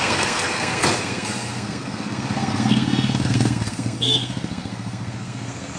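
A Tata police van and motorcycles drive slowly past at close range, their engines running. The engine noise swells a little past halfway as a motorcycle comes by, and there are a few short sharp clicks.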